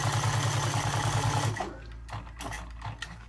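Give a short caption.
Jack S5 sewing machine stitching a leather patch onto a hat in four short runs with pauses between.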